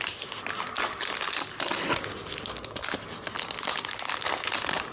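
Ice lolly wrapper crinkling and tearing as it is pulled open by hand: a dense run of irregular crackles, with a few sharper snaps about a second in and about three seconds in.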